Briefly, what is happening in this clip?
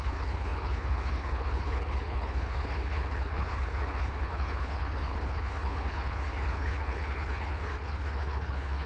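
GE ES44 diesel locomotive's twelve-cylinder GEVO engine running with a deep, steady rumble while it slowly shunts a cut of double-stack cars.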